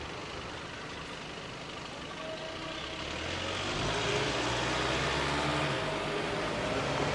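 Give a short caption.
Level crossing clearing.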